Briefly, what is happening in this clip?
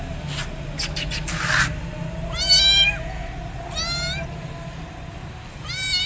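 Kitten mewing.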